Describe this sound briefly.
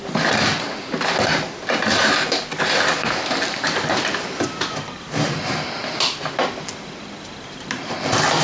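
Curtain cord being worked and pulled through a curtain track by hand: a run of irregular scraping, rubbing strokes with a few sharp clicks.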